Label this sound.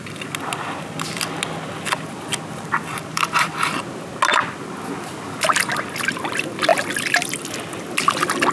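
knife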